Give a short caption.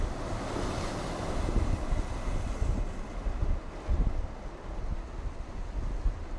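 Sea waves breaking and splashing over a rocky breakwater, the surf swelling and fading several times.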